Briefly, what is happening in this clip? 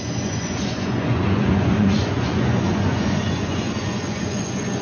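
Double-stack intermodal well cars rolling past, steel wheels on the rails making a loud, steady rumble. High-pitched wheel squeals come and go over it.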